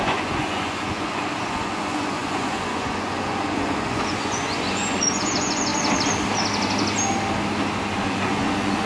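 Distant diesel earth-moving machinery, a bulldozer and excavators, running in a cutting as a steady low drone under outdoor background noise. A run of quick high chirps comes about halfway through.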